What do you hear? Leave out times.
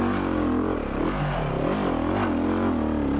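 Enduro dirt bike engine, heard up close from the bike while it is ridden, revving up and down continuously as the throttle opens and closes.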